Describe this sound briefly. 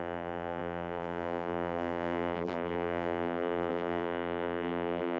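Airbus A330-343 airliner's Rolls-Royce Trent 700 turbofan engines running as it rolls on the runway.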